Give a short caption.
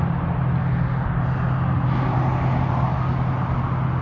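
Steady drone of road traffic on a nearby highway, a low hum with a constant pitch under broad road noise.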